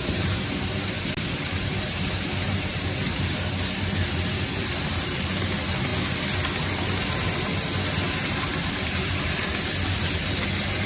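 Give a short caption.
TOMIX N-gauge E231-series model train running on its track.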